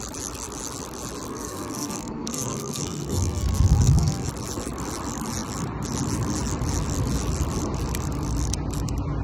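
Night creekside ambience: a steady high insect chorus over a low rumble, with a louder low rumble of the phone being handled about three and a half seconds in.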